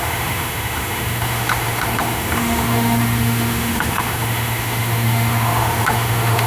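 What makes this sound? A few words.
camera tripod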